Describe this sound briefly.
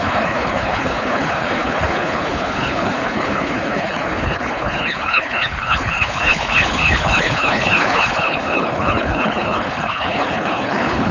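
Surf washing in along the shore with wind on the microphone, steady throughout.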